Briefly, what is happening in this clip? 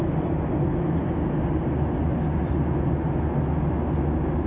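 Airliner cabin noise in cruise flight: engines and rushing air make a steady, deep rushing drone with a low hum underneath.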